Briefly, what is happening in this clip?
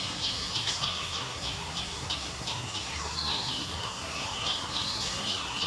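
Birds calling with quick, repeated sharp chirps and short whistled notes, over a steady low rumble.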